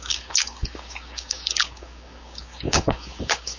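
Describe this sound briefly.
A person chewing pizza close to the microphone: irregular crisp crunches and wet mouth clicks.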